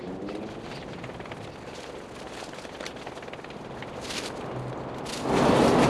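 Footsteps and handling noise from a body-worn camera as a person walks along a building corridor. About five seconds in, a much louder, dense crackling noise with a low hum underneath sets in and carries on.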